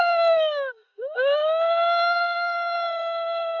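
Conch shell blown in long held notes: one note sags in pitch and stops within the first second, and after a brief breath a second note swells up and is held steady to the end.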